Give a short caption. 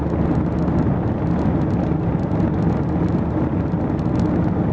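Car engine and road noise heard from inside the cabin while driving.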